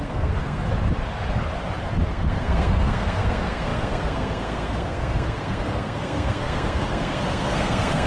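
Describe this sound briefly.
Wind buffeting the microphone, a low uneven rumble, over a soft wash of harbour water.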